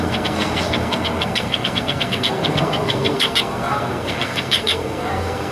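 Runs of short, high-pitched animal chirps, several a second, over a steady low hum.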